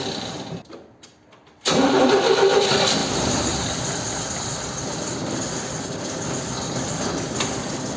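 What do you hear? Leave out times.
A 292 inline-six engine being started with a hard start.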